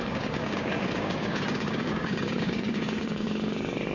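Motor scooters riding slowly past in a procession, their small engines running at low revs, getting louder about three seconds in as one passes close.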